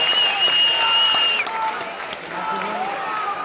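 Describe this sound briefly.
Fight-night crowd cheering and applauding.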